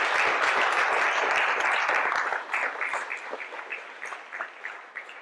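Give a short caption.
Audience applauding.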